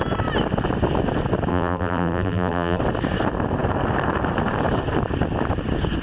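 Strong wind buffeting the microphone in a steady rush, over the noise of a rough sea.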